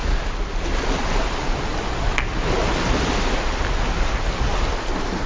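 Steady rush of wind and small waves washing on a rocky shoreline, with the wind buffeting the microphone. There is a single short click about two seconds in.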